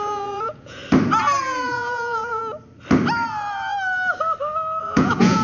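Three thuds about two seconds apart as an oversized gavel strikes a person's head. Between them comes long, high, falling wailing, a mock crying.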